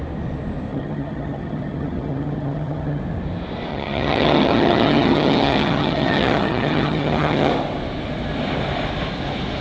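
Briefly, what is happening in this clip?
Jet airliner engines running: a steady rumble with a faint high whine that slowly falls in pitch.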